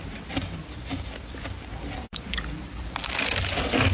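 Freezer frost and its plastic bag crunching and crackling as they are handled, in short sharp crackles. A brief dropout comes about halfway through, and then the crunching grows denser and louder.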